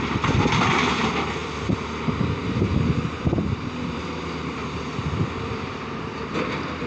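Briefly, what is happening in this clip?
Tata Hitachi 200 Super hydraulic excavator's diesel engine running steadily under working load.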